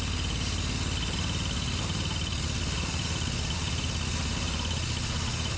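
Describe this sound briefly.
Truck-mounted borewell drilling rig's engine running steadily with a low hum.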